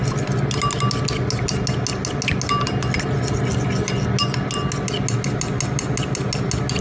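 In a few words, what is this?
spoon stirring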